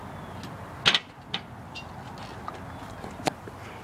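A person gagging and retching after drinking a foul mixed drink: a few short, sharp heaves, the loudest a close pair about a second in.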